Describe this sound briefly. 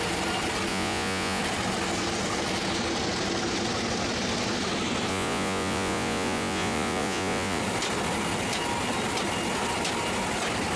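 Band sawmill running, its blade sawing through a log: a steady, loud mechanical din with scattered clicks.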